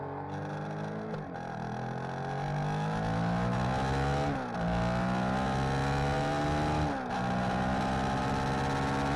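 Motorcycle engine accelerating hard through the gears. Its pitch climbs steadily and drops sharply at three upshifts, at about one, four and seven seconds in. Wind rush runs beneath it.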